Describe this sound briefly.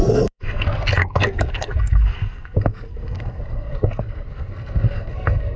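Muffled underwater noise heard through a GoPro's waterproof housing, dense and steady.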